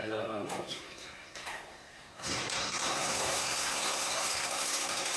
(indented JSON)
{
  "title": "Dubrovnik, July 1992, the city tower clock - winding up",
  "date": "1992-07-13 09:20:00",
  "description": "two big wheels turned around manually, 100x each every second day; an old man did it regularly during months of shelling",
  "latitude": "42.64",
  "longitude": "18.11",
  "altitude": "8",
  "timezone": "Europe/Zagreb"
}